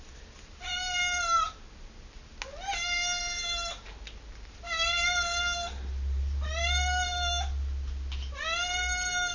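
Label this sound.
cat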